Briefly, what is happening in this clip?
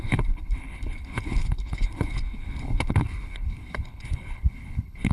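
Footsteps, scuffs and knocks of a freerunner climbing and running across rooftops, picked up by a body-mounted GoPro camera in its housing, over a low rumble.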